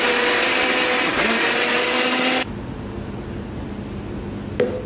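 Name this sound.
blender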